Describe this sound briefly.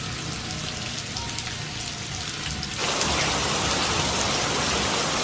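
Rain pattering on a motorcycle-mounted camera while riding, a steady hiss dotted with drop ticks over a low engine rumble.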